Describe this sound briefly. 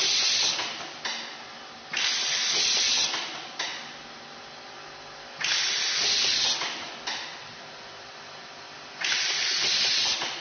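Automatic cable-tie tying machine binding nylon ties around a motor stator's coil.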